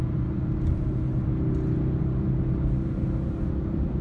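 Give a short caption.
Ford Focus RS engine and tyre noise heard inside the cabin while cruising steadily.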